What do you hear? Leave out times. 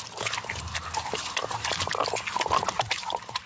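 Stone roller of a South Indian grinding stone (ammi kal) worked back and forth over the stone slab, crushing wet kitchen peels into a paste: continuous gritty scraping and crunching with many small knocks of stone on stone.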